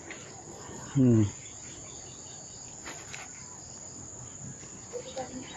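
Steady high-pitched insect drone, with one short, low voice-like sound that drops in pitch about a second in.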